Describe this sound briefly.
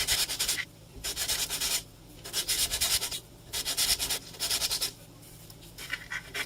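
Sandpaper rubbing along the edges of a thin plastic strip cut from a document folder, sanding it smooth.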